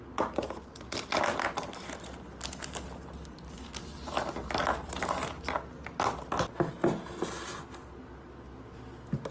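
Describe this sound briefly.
Irregular crinkling and rustling of plastic sleeves and papers, with light clicks and knocks, as stationery is lifted out of a plastic desk organizer bin.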